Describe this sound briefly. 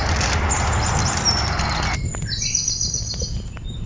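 Birds chirping over a steady rushing background noise.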